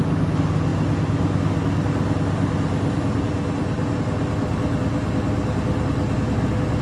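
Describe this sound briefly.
Beko WTK104121W front-loading washing machine on its spin cycle, the drum spinning at speed with a steady motor whine over a low hum.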